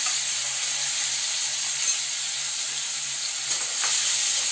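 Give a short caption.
Chopped onions frying in hot mustard oil in an aluminium kadhai: a steady sizzle, with a couple of faint clicks.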